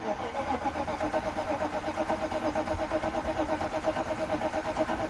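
Starter motor cranking the Mercedes 420SEL's V8 with the crankshaft position sensor unplugged, so it spins without firing, in a steady rhythmic pulse that stops abruptly near the end. This is a compression test on the misfiring cylinder, with the gauge attached.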